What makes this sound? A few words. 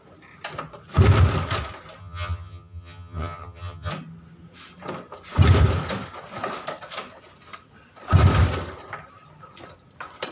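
motorcycle kick-start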